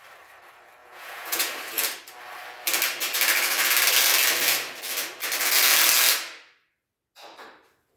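Cordless drill-driver driving a screw into the corner joint of an MDF door frame, the motor and grinding screw getting louder partway through and stopping abruptly about six and a half seconds in. A short knock follows near the end as the tool is set down.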